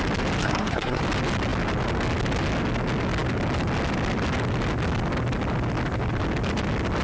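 Loud, steady wind rushing over the microphone on the bow of a motorboat under way, mixed with the boat's running noise.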